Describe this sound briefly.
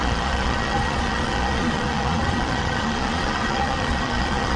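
Metal lathe running with its chuck spinning.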